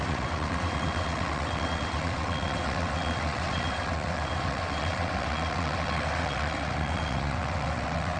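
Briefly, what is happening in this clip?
Komatsu D58P bulldozer's diesel engine running steadily while pushing soil, with a reversing alarm beeping at intervals over it.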